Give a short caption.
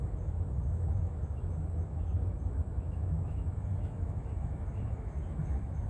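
Outdoor ambience: a steady low rumble under a faint, thin, high insect buzz with evenly repeating ticks.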